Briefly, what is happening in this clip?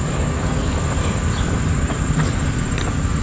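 Outdoor park ambience: a steady, uneven low rumble with a thin, steady high buzz of insects above it.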